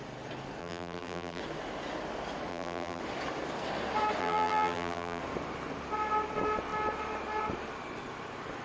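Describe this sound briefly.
Riding a scooter, with a steady rush of wind and road noise.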